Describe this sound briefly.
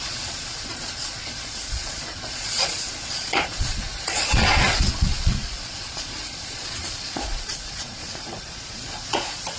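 A metal spoon stirring thick semolina halwa in a pan on the stove: irregular clicks and knocks of the spoon against the pan, with a few longer scraping strokes, over a faint sizzle as the halwa cooks down and dries out.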